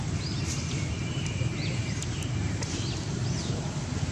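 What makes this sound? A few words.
animal calls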